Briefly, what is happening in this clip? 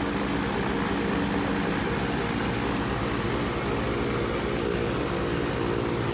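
Light airplane's engine and propeller running steadily on the ground, heard from inside the cockpit, with a dense rushing noise over the engine note.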